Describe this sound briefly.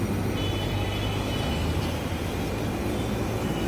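Busy road traffic: a steady din of bus, truck and auto-rickshaw engines running close by, with a few short high tones now and then.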